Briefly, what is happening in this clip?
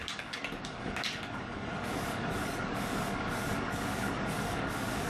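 Aerosol can of Plasti Dip spraying in a steady hiss.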